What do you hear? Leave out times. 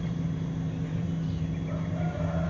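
Outdoor background sound: a steady low hum with scattered faint bird calls.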